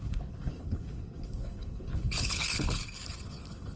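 A freshly caught bass flopping on the carpeted deck of a bass boat: soft scuffing, then a louder thrash ending in a thud a little under three seconds in.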